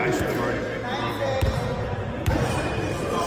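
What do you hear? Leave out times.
Indoor volleyball play in a gymnasium: repeated sharp slaps of the ball being struck and hitting the hard floor, echoing in the hall.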